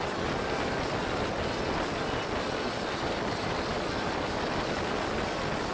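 Motorboat under way at speed: a steady, loud rush of wind on the microphone blended with the boat's motor and water against the hull.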